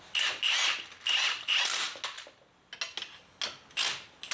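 Cordless impact wrench run in short trigger pulls on the threaded rods of screw-type spring compressors, squeezing a coil spring on a car strut. About five quick bursts, a pause of about a second, then a few clicks and three more bursts.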